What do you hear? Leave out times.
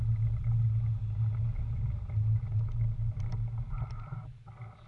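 Steady low rumble of wind buffeting and road vibration on the action camera's microphone while cycling.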